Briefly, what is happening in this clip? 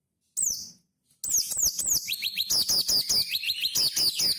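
Cucak cungkok (leafbird) singing in loud bursts of rapid, repeated high downward-sweeping notes.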